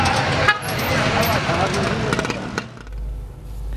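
A crowd of men talking over one another outdoors, with street and vehicle noise behind them. About three seconds in it gives way to a quiet, low room hum.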